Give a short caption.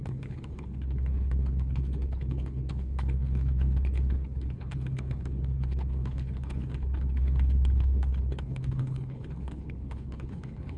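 Rapid typing on a computer keyboard, a dense run of clicks, over a loud, deep drone that swells and fades in slow waves.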